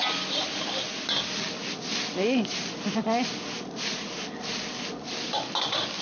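Chicken fried rice with raw carrot and cabbage being stir-fried in a hot kadai (wok), a steady sizzle under scraping and stirring, with a few sharp knocks about a second in and near the end.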